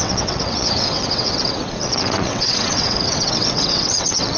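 Natural outdoor ambience: insects chirping in a high, pulsing band over a faint hiss, with one short, louder sound about two seconds in.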